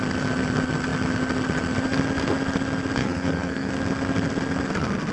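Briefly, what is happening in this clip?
Electric ducted fan of a Freewing 70 mm F-35 RC jet whining at low taxi throttle.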